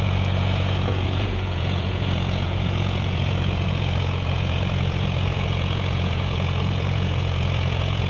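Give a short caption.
Solis 5015 tractor's three-cylinder diesel engine pulling a fully loaded soil trolley up a climb: a steady, loud low drone.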